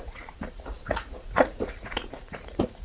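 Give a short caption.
A person biting into and chewing cinnamon rolls: wet mouth clicks and smacks coming irregularly throughout.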